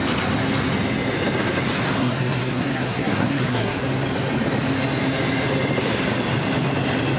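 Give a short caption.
Union Pacific double-stack intermodal train's loaded container well cars rolling past, a loud, steady noise of steel wheels running on the rails.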